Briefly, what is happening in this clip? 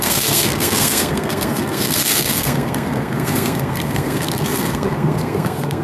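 Thin black plastic bag crinkling and rustling as it is handled.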